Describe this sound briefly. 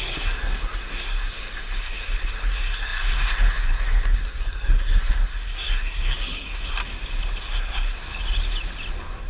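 Wind buffeting the microphone of a camera worn by a downhill skier, a steady low rumble, with the hiss of skis sliding and carving on packed snow swelling and fading through the turns.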